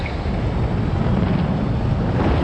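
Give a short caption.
Go-kart engine running hard at racing speed, heard from on board with wind on the microphone.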